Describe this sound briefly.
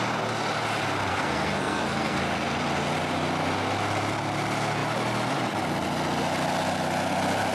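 A semi truck's diesel engine running hard under heavy load as it pulls a weight-transfer sled, loud and steady.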